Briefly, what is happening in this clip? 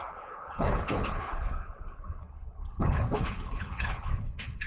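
Class 117 diesel multiple unit's wheels knocking and clattering over rail joints and pointwork, heard from inside the rear of the train over a low running rumble.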